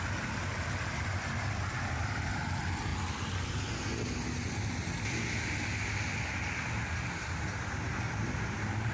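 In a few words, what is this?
road traffic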